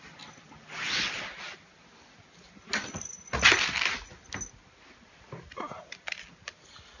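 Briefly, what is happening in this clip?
Soft rustling and scuffling in a few short bursts.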